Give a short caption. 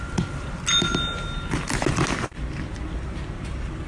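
A desk call bell struck by a cat's paw.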